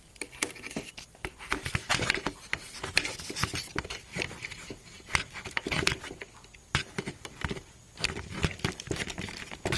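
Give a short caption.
Irregular clicks, knocks and rattles of hands handling an open computer case and its cables.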